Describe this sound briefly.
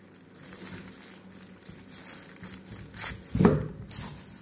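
Paper wrapping crinkling and rustling as a wedge of goat's-milk tomme is handled and cut with a knife.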